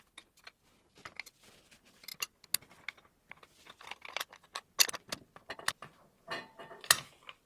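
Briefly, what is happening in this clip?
Irregular clicks, taps and light rattles of a steel plate and small metal parts being handled and fitted into the red plastic head of a parallel jaw clamp during reassembly.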